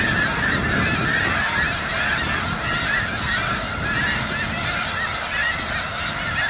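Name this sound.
goose flock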